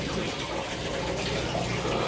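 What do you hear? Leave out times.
Water running steadily in an aquaponics system, with a faint low hum underneath.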